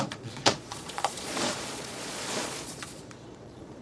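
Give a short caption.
Bedding rustling as a phone is picked up from a bedside table.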